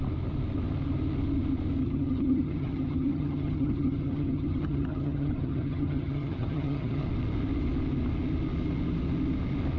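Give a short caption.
Vehicle engine running steadily at cruising speed, with wind and road noise, picked up by a camera mounted on the moving vehicle.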